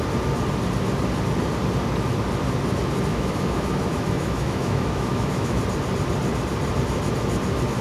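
Colored pencil shading on paper: a soft, steady scratching of the pencil lead over room hiss.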